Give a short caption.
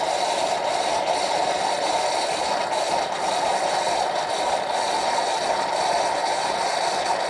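Gourmia automatic espresso machine frothing milk from its built-in milk tank into a glass mug for a latte.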